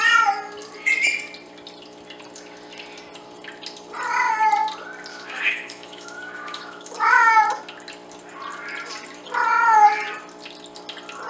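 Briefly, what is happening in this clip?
Female Bengal cat meowing loudly again and again.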